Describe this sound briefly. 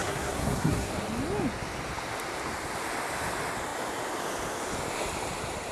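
Sea waves washing against shoreline rocks, a steady surf hiss.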